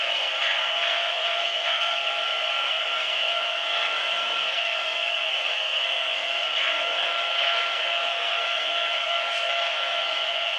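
Hanta Systems Duster 300 rug-beating machine running with an area rug in it, knocking the dust out of the pile: a steady scraping, rubbing noise with a faint steady whine beneath it and a few light ticks.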